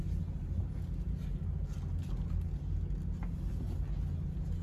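Steady low rumble of a RoRo ferry's engines under way, heard inside the passenger cabin.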